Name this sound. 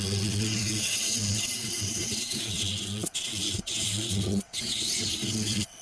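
rotary tool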